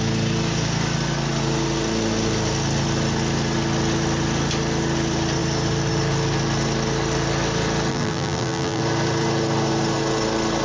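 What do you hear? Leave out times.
Exmark Turf Tracer walk-behind commercial mower running at mowing speed while cutting grass, a steady engine note over blade whir whose pitch wavers slightly now and then under load.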